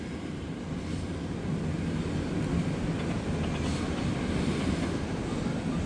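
Loaded coal hopper cars rolling across a railway overpass: a steady rumble of steel wheels on rail.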